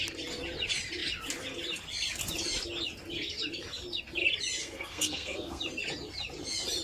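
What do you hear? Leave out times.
Caged lovebirds chirping and chattering continuously, a dense high twittering, with a lower repeated call running beneath.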